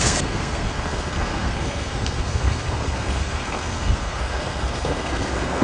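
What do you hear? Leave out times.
Heavy rain pouring down with a loud, steady hiss.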